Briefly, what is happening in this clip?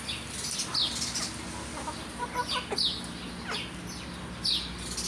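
A backyard flock of chickens clucking as they feed, with short, sharp high chirps coming again and again.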